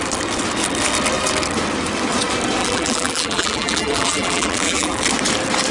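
Thin black plastic card sachet crinkling and crackling as it is torn and pulled open by hand to get the card out.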